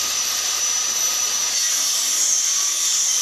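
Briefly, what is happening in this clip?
Table saw running and ripping wood into thin strips.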